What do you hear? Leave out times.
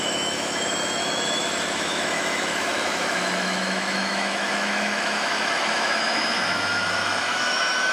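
CNC router spindle running as the bit cuts a wooden board.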